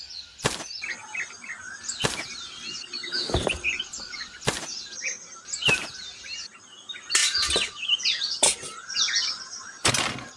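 Birds chirping, with sharp clicks or knocks at uneven intervals, roughly one every second or so.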